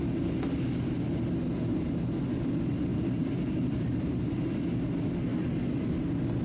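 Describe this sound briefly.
Steady low roar inside the cabin of a Boeing 737-700 in descent: rushing air along the fuselage together with the drone of its CFM56-7B engines, unchanging throughout.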